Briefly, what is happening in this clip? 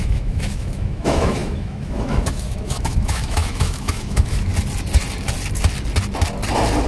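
Crackling and soft tearing as jackfruit bulbs are pulled free of their stringy fibres by a hand in a crinkling plastic glove.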